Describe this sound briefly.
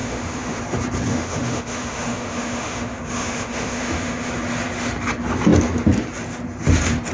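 A cardboard carton is handled on a wooden table.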